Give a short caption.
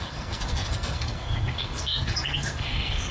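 Songbirds singing: two long, even trills of quickly repeated high notes.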